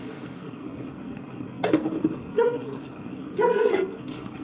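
Water is added to fried masala in a metal kadai and stirred in with a metal spatula. The spatula scrapes and knocks against the pan three times, about two, two and a half and four seconds in, each knock ringing briefly.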